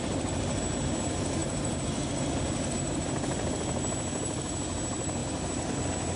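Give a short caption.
Helicopter running on the ground close by: a loud, steady rush of engine and rotor noise with a thin high whine over it.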